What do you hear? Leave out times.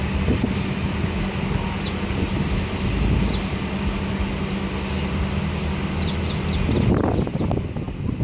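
Steady hum of an idling vehicle engine, over street traffic and wind buffeting the microphone.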